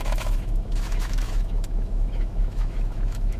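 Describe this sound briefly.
Two people chewing crispy crumbed prawn burgers.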